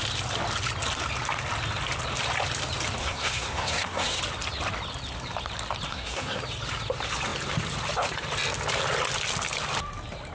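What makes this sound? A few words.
hose water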